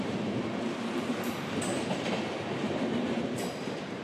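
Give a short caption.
NS class 186 TRAXX electric locomotive and its ICRm intercity coaches rolling past.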